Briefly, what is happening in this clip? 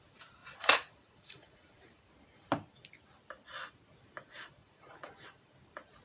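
A pack of blue cheese being handled and unwrapped on a wooden cutting board: scattered light clicks and short crinkling rustles of the plastic tray and wrapper.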